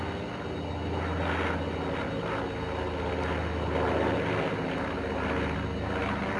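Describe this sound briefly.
A North American B-25 Mitchell bomber's twin radial engines droning as it flies overhead.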